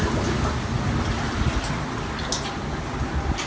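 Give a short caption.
Sea water washing and lapping through a narrow rock gully, with wind rumbling on the microphone.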